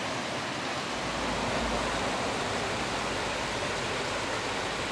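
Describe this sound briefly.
Water rushing steadily through a stone-lined channel, a constant hiss with no breaks.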